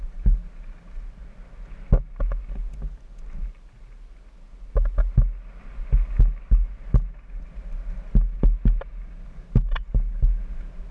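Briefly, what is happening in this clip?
Downhill mountain bike running fast over a rough dirt and gravel track, heard from a rider-mounted camera: wind rumbles on the microphone, with frequent sharp knocks and rattles as the bike hits bumps and stones.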